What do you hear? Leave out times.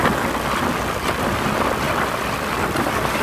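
Wind rushing over the camera microphone with steady road and traffic noise while riding along a multi-lane highway.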